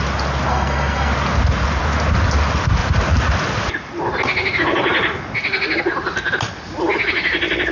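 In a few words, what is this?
frog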